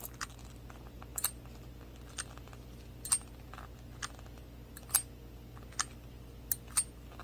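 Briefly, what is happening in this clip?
A small glass shot glass with a handle being tapped with toothpick gloves.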